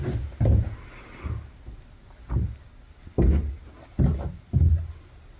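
Slow footsteps across a carpeted floor: about eight dull thuds, roughly one a second.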